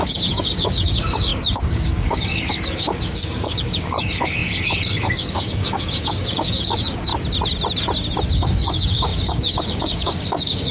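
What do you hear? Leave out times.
Desi hen clucking repeatedly while her chicks peep without pause in a dense, high-pitched chorus.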